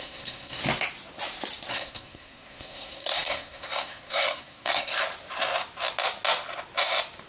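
Border terrier puppy playing with a plush toy on a hard floor: an irregular run of short crinkling, scuffling and clicking noises, the loudest about three seconds in.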